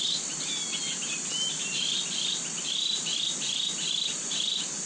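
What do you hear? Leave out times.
Mixed wild bird calls over a steady high insect drone.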